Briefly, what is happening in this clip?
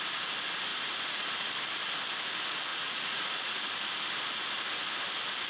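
Steady, even hiss with no distinct events: no ball bounces, whistles or voices stand out.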